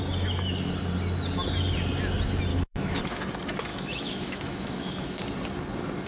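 Small birds chirping over a low steady hum. The sound breaks off sharply about two and a half seconds in, and then come rustling and light clicks as a rope is handled in dry grass, with a few more faint bird chirps.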